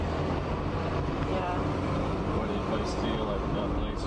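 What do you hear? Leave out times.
Car engine and tyre noise heard from inside the cabin while driving, a steady low drone.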